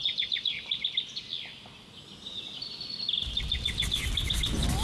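A songbird sings two quick phrases of rapid repeated chirps. A low rumble swells up under the second phrase.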